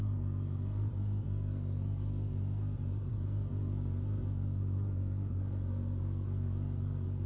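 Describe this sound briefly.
Suzuki GSX-S1000's inline-four engine idling steadily while the motorcycle stands still.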